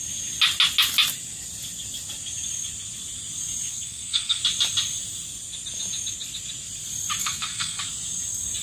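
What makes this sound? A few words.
insects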